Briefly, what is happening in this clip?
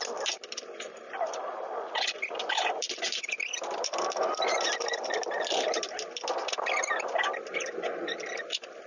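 Scraping, sharp clicks and short squeaks of metal and plastic fan parts and a screwdriver being handled as an old electric fan is taken apart.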